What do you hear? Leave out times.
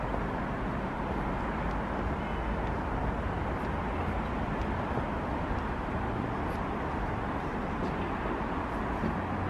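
Steady traffic rumble, an even wash of noise with no distinct events standing out.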